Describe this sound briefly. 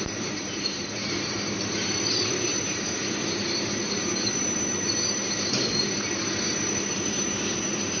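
Automatic flatbread production line running: a steady machine hum from its motors and conveyor belts, with a constant high-pitched whine and a few light clicks now and then.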